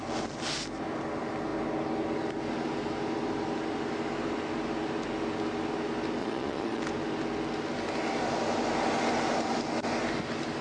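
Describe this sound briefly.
Steady mechanical hum of a parked, idling police patrol car.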